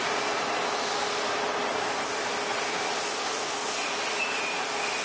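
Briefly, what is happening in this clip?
Crankshaft pin milling machine cutting: a steady, dense machining noise with faint whining tones that come and go.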